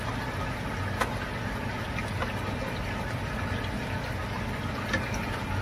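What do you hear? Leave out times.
Pork adobo sauce simmering and bubbling in a frying pan over a steady low hum, with a few soft taps as peeled boiled eggs are set into the pan.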